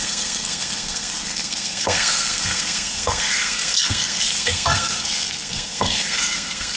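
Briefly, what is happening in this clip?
Wooden spatula stirring and scraping chicken curry in a pan over a steady frying sizzle, with irregular knocks of the spatula against the pan.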